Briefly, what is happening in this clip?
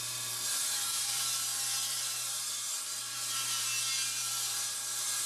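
Table saw ripping a seasoned salvaged 2x4 in a shallow pass to take out twist. The motor runs with a steady whine while the blade's cutting noise through the wood swells and eases as the board is fed along the fence.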